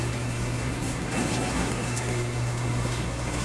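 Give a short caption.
Reef aquarium circulation pumps running.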